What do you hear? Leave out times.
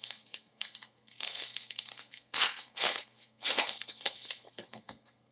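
A trading card pack's foil wrapper crinkling as it is opened, and cards sliding and being shuffled by hand.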